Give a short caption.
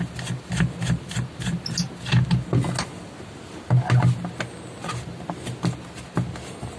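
Light clicks and knocks of a cordless drill's hard plastic housing being handled and pressed in the hands, a few sharper taps among many faint ones.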